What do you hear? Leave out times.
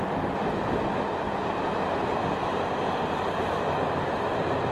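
Diesel locomotive working hard under power, its engine note steady over the noise of the train.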